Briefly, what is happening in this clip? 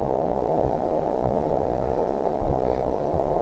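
Steady rushing wind and road noise of a moving e-bike ride, with a faint steady hum underneath.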